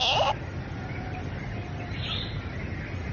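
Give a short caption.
Goats bleating: four separate wavering bleats.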